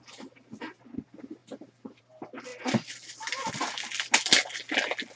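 Trading cards and foil pack wrappers being handled: soft clicks, taps and rustles, sparse at first and busier from about halfway, over a faint steady low hum.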